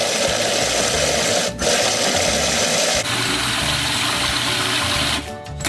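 Countertop food processor motor running, blending a thick tofu ricotta with sautéed mushrooms and greens. It cuts out for an instant about two seconds in, its sound loses some high hiss about halfway, and it stops near the end.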